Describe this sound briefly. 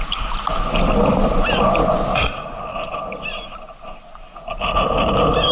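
Choppy sea water slapping and splashing at the sea surface.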